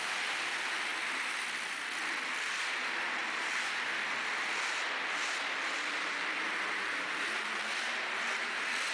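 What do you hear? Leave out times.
Monster truck engines running loud and steady, heard from the stands as one continuous din filling the indoor arena.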